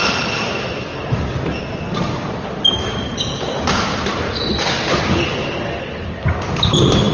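Court shoes squeaking on a sports-hall floor, with scattered knocks and thuds that echo in the large hall. The squeaks and knocks come thicker near the end.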